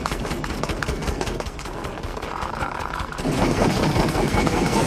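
A rapid, continuous run of sharp crackling pops that grows denser and louder about halfway through, with a short wavering whistle just before the build.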